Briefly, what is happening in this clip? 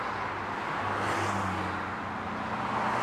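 Street traffic: motor vehicles running and passing by, a steady wash of road noise with engine tones that rise and fall as they pass.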